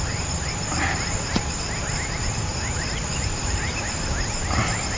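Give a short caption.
Insects chirring.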